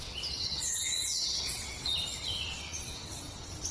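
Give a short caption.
Birds chirping.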